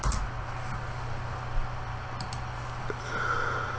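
A few sharp computer keyboard clicks: a close pair just after the start, then a few fainter ones later, as a search is finished and entered.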